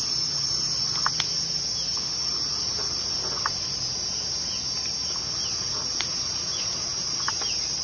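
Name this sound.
insects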